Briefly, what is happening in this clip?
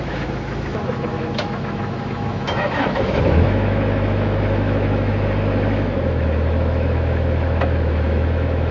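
Jeep engine running at a steady idle.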